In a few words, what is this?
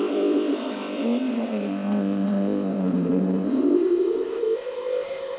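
warning siren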